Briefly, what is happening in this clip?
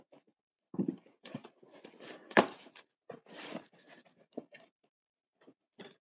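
Rummaging in a cardboard shipping box: irregular scrapes, rustles and light knocks as things inside are handled.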